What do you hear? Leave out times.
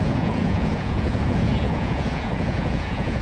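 Passenger coaches of an express train passing close by at 130 km/h: a loud, steady rush of wheels on rail and air with wheel clatter.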